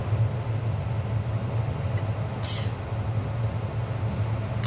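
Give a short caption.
Steady low hum of commercial kitchen machinery running beside a flat-top griddle.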